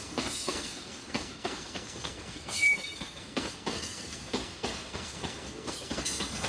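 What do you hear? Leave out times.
Long freight train of container flatcars passing close by, its wheels clattering over the rail joints in a steady clickety-clack.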